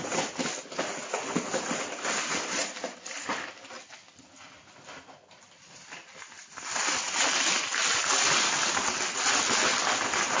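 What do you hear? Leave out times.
Cardboard box flaps opened and white packing paper pulled out and crumpled, with dense rustling and crinkling of paper and plastic packaging in two long spells.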